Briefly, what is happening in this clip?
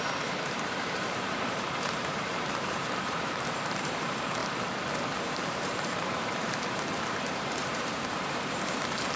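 Steady rain falling in a thunderstorm, an even hiss.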